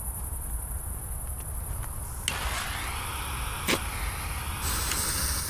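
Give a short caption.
Small category 1 consumer fireworks going off: a few sharp pops over a steady hiss.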